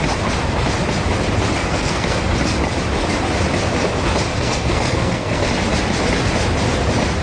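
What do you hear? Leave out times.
A long freight train's wagons rolling past at close range, a steady clickety-clack of wheels over the rail joints.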